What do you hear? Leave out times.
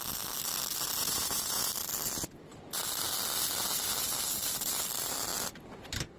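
Arc welding on steel.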